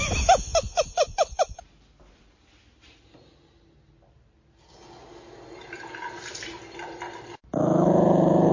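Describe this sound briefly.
A dog growling in a quick pulsing run of about eight pulses.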